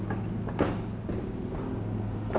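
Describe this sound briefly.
Steel pipe and bar stock clanking as they are handled and set into a cut-off saw's vise.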